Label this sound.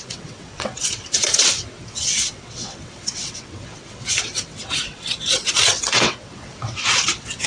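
paper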